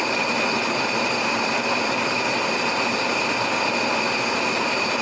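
Steady hiss of a gas pilot flame burning, cutting off abruptly near the end as the pilot light goes out.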